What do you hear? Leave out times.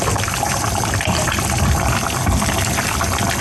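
Beef stirred with a wooden spoon in a terracotta clay pot as it simmers in the juices released from the meat: a wet, crackling bubbling and squelching, with a few dull knocks.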